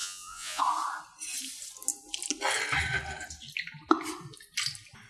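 Wooden spoon stirring and ladling broth in an earthenware pot of sundae-guk, with the soup sloshing and dripping back off the spoon and a few light clicks of the spoon against the pot.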